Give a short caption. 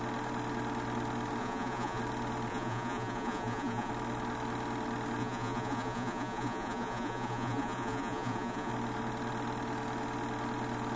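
Steady, unchanging hum and whir of a Super 8 film projector's motor and fan running, picked up by the camcorder that filmed the projection.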